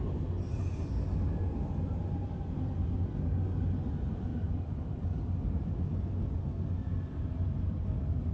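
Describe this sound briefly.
Electric train on the far track, its motor whine falling steadily in pitch as it slows, with wheel and rail noise and wheel squeal. A steady low hum runs underneath.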